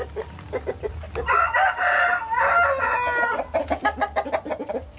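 A rooster crows once, a loud crow in two parts starting about a second in. Quick, repeated short clucks come before and after it.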